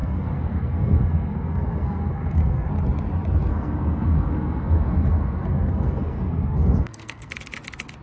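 Road and engine rumble inside a moving car's cabin, a steady low drone that cuts off suddenly about six and a half seconds in. A quieter stretch follows with a run of light clicks and taps.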